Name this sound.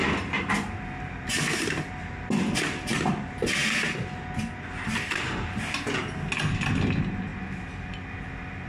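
casting machine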